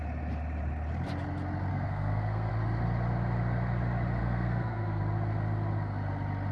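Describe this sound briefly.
Bobcat A300 skid-steer loader's diesel engine running while the machine drives and works its loader arms. The engine speed rises and falls in steps several times and holds steady between changes, with a few sharp clanks.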